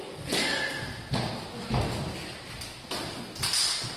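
Boxing gloves striking pads, gloves and arms as several pairs spar at once: several irregular thuds and slaps.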